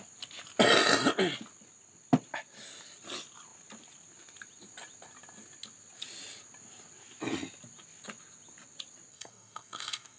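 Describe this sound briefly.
Close-up eating sounds: chewing and mouth smacks with small clicks of hands, plates and cutlery, over a steady high chirring of insects.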